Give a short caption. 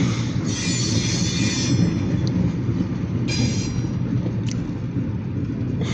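Freight train of covered grain hopper cars rolling past, steel wheels squealing in high-pitched bouts that come and go over a steady low rumble of the cars on the rails. Heard from inside a car.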